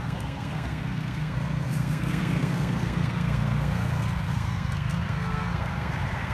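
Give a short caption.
Muddy floodwater rushing steadily through a channel.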